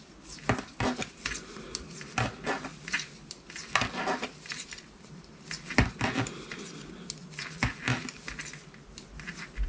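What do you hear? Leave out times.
Metal knitting needles clicking and scraping against each other as stitches are worked, with yarn rubbing over them: faint, irregular small ticks.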